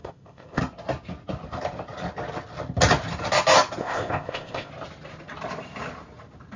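A cardboard Funko Pop box being opened and the vinyl figure slid out of its plastic insert: irregular rustling, scraping and clicking, loudest in a burst about halfway through.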